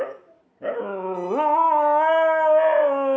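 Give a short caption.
Husky howling: three long howls with short breaks between them, the pitch wavering up and down.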